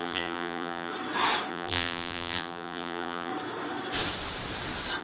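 Two forceful breaths blown out by a man lifting a kettlebell. A short one comes about two seconds in and a longer one of about a second near four seconds in, with a fainter breath just before the first.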